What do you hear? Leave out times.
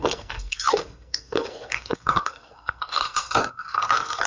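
A dice-shaped hard-candy lollipop being bitten and chewed in the mouth, giving irregular sharp crunches and chewing sounds.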